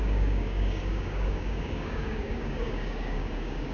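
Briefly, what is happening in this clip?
Street noise heard while walking.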